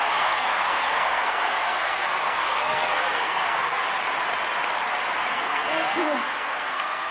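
Large arena crowd applauding and cheering, with a few voices calling out above the clapping; the applause begins to die down near the end.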